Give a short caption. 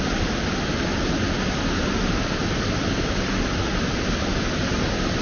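Waterfall and white-water rapids pouring into a rocky stream pool: a steady, loud rush of falling water.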